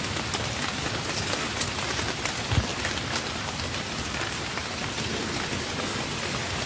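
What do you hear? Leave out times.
Steady patter of rain on leaves and ground.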